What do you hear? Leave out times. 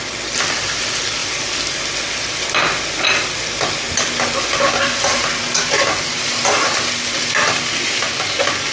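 Glass noodles and cucumber and carrot strips sizzling in a hot wok while a metal spatula stirs and tosses them.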